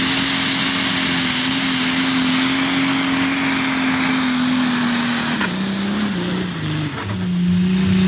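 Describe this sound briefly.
A pulling tractor's engine running hard under load as it drags a weight-transfer sled.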